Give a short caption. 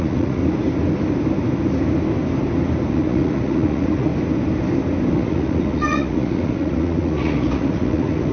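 City bus in motion, heard from inside the passenger cabin: a steady engine and drivetrain hum over road rumble.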